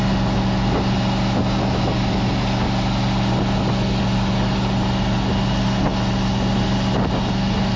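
Boat's swapped-in GM LS V8 engine running steadily under way at an unchanging speed, a deep even drone over the rush of the hull and wake.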